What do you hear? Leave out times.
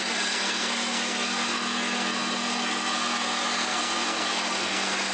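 1982 Hoover Concept One upright vacuum cleaner running while pushed over carpet: a steady motor drone with a low hum under the rush of air.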